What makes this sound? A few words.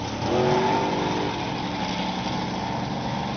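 race car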